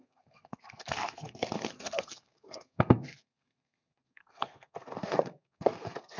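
Plastic shrink wrap being torn and crumpled off a sealed trading card hobby box, in uneven bursts of crinkling. There is one sharp knock about three seconds in, then a short pause before the crinkling resumes.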